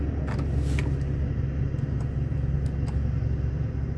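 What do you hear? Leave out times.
Scania R truck's diesel engine idling, heard inside the cab, with sharp clicks of the dashboard climate-control knobs and buttons being turned and pressed.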